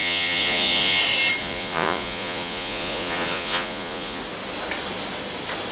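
Gem-faceting machine grinding the crown of a ruby on its spinning lap: a high grinding hiss that stops about one and a half seconds in, leaving a quieter steady running noise with a couple of light clicks.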